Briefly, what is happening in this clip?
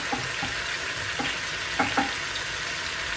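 Seasoned pork tenderloin and onion rings frying in olive oil in a skillet: a steady sizzle with a few small pops and clicks.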